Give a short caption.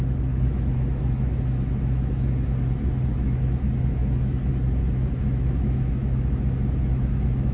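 Solaris Urbino 18 III articulated bus's engine idling steadily at a standstill, a constant low hum.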